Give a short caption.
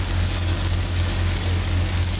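Miller Big Blue 600 diesel engine-driven welding generator running steadily under load, with the hiss and crackle of stick-welding arcs laying the capping pass on a 16-inch steel pipe.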